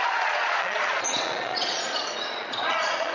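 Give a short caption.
Live game sound in a high school gym: indistinct crowd and player voices echoing in the hall, with a basketball bouncing on the hardwood floor.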